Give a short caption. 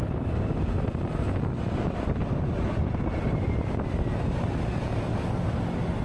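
Wind buffeting an action camera's microphone while riding a Honda Forza 350 scooter, a steady rumble with road and engine noise beneath.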